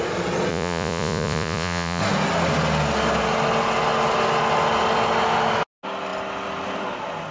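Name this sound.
car engine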